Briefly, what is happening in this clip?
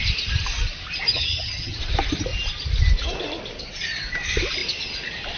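A dense chorus of many wild songbirds chirping and calling together.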